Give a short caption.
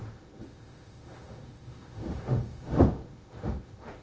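Laundry being handled at a folding metal clothes drying rack: a few short knocks and rustles as garments and hangers are pulled off the rack.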